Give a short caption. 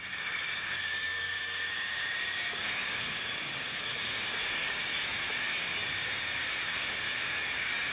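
Kart engine heard close up from on board, running hard through a lap: its pitch drops and climbs again several times as it slows into corners and accelerates out.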